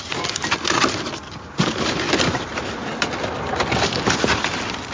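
Cardboard box and its packaging rustling and crinkling as they are handled, with irregular sharp crackles and scrapes.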